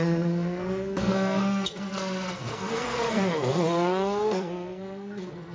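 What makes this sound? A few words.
rally car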